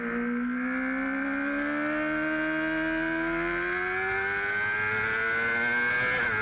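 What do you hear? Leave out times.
A Honda sportbike's engine running hard on track, heard onboard.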